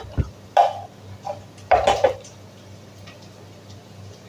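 A handful of sharp clicks and taps from a spice jar and cookware being handled as ground spices go into the pot, bunched in the first two and a half seconds, then it goes quiet.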